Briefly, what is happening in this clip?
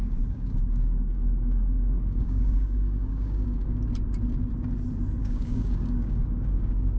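1997 Honda Civic's 1.4-litre four-cylinder petrol engine running under way, heard from inside the cabin with road and tyre rumble.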